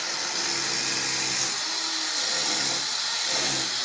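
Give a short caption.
Handheld electric power tool running continuously while working on a wooden interior door, a loud steady whirring hiss whose motor pitch wavers slightly under load.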